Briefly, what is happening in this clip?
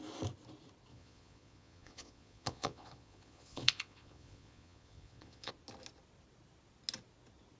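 Small art supplies being handled and set down on a wooden desk: scattered light clicks and knocks of plastic bottles, jars, a paint tube, a pen and watercolour half pans.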